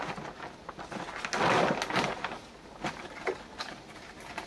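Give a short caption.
Clear plastic sheeting rustling and crinkling in irregular bursts as it is spread and pulled over a roof frame of wooden poles.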